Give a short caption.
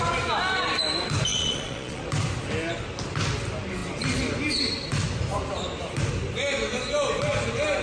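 A basketball bouncing on a hardwood gym floor, with players and spectators calling out.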